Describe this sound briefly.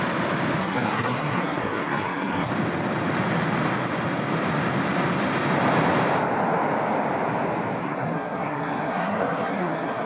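Cumbre Vieja volcano erupting: a steady, continuous rushing noise from the vent, changing abruptly at cuts between takes.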